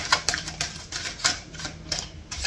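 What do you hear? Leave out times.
A deck of oracle cards shuffled by hand.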